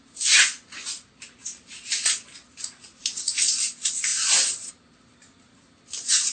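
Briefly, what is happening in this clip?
Paper wrapping being torn and crinkled off a glass beer bottle by hand, in several separate rustling bursts.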